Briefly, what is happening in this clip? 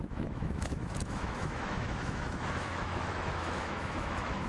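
Steady wind rush on the microphone and tyre noise from a moving bicycle.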